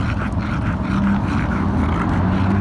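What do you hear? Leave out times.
Street traffic.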